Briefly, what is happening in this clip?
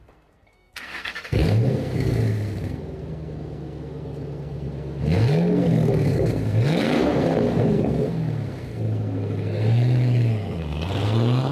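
Ford Mustang GT's 4.6-litre three-valve V8 through a stainless-steel muffler-delete axle-back exhaust.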